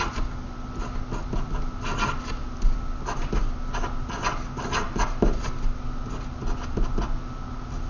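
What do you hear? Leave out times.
Marker pen writing and drawing circles on paper: short scratching strokes coming in irregular bursts, over a faint steady hum.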